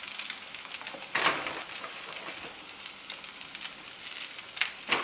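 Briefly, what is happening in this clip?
Eggs frying in a hot four-cup egg pan. After a knock and a few clicks.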